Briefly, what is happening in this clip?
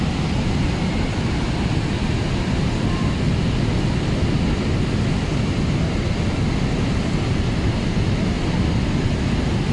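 Steady rush of water from the Horseshoe Falls at Niagara and the rapids pouring over its brink: a deep, constant noise with no breaks.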